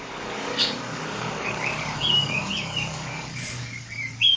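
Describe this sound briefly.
Sooty-headed bulbul chirping in phrase after phrase of quick, short high notes, with brief pauses between runs.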